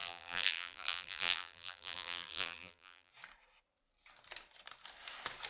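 Self-adhesive vinyl film and its paper backing crinkling and crackling as the sheet is handled and the backing is peeled back, with a pause of about a second midway.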